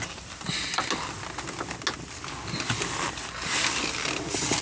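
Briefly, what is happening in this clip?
A few sharp plastic clicks and knocks, with light rustling of handling, as a mount clipped to a car's sun visor is adjusted by hand.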